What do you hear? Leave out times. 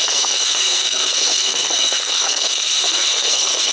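Milling machine spindle running with a small disc cutter gouging gear teeth into an acetal blank: a steady high whine made of many tones.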